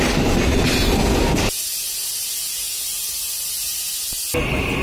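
Suburban electric local train at a platform, a loud rumble with platform noise, cut off abruptly after about a second and a half by a steady high hiss that lasts nearly three seconds before a busy platform noise returns near the end.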